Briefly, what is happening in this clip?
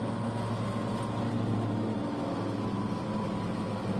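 Class 55 Deltic locomotive 55009 approaching and passing with its twin Napier Deltic two-stroke diesel engines running.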